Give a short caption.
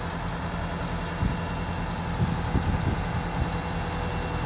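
Fire truck's diesel engine idling.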